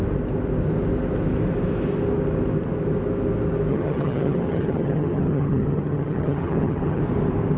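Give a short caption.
Car engine and tyre noise heard from inside the cabin while driving, a steady hum and rumble.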